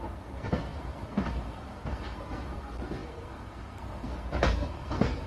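Humsafar Express coach running along the track, heard from its open doorway: a steady rumble of wheels on rail with sharp clacks as the wheels strike rail joints, coming in pairs about half a second in and again near the end.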